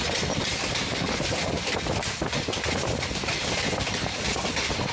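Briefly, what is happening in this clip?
A 2-6-0 Mogul steam locomotive and its passenger car rolling past close by, wheels clacking on the rails with steam hissing.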